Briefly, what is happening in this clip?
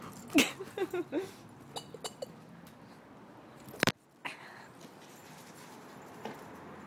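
A dog's squeaky toy being chewed by a long-haired German Shepherd.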